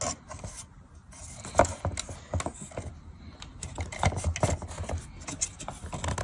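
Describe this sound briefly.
A Victure 1080P pan-tilt security camera being handled and turned by hand: a run of irregular scrapes and clicks from its plastic housing and pan-tilt gears.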